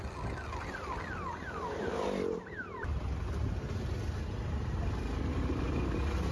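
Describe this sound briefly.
Motorcycle engine and wind rumble while riding through city traffic.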